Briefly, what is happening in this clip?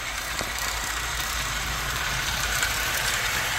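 HO scale model train running along the track behind a model GP40 diesel locomotive.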